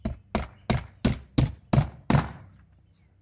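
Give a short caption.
Hammer driving nails into cedar bevel siding boards.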